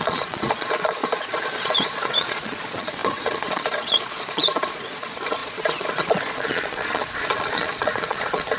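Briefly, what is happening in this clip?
Ducklings pecking feed from a stainless steel bowl: a busy, continuous patter of bills clicking and scraping on the metal. Short high peeps come now and then, often in quick pairs.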